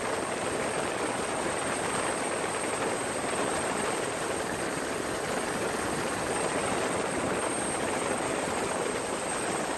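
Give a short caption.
Helicopter rotor and turbine noise heard from on board: a loud, steady drone with a thin high whine on top.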